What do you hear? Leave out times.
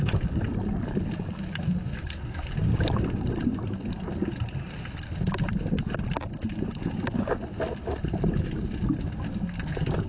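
Underwater sound at a scuba diver's camera.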